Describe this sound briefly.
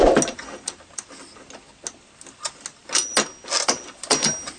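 Metal hand tool clicking and clinking against the brush cutter's metal gear head as a fastener is worked.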